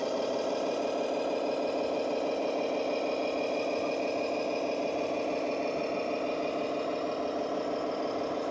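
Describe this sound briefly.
Simulated diesel truck engine sound from an RC scale model truck's sound module.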